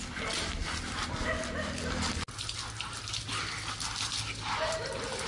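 A dog being bathed: gloved hands scrub its wet coat, then water poured from a jug splashes over it onto the wet concrete floor. There is a sudden break about two and a half seconds in.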